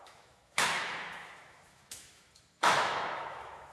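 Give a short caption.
Hand and forearm strikes landing on a student's body in a kung fu body-conditioning drill.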